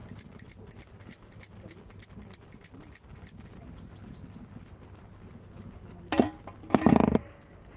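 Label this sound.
cheese grater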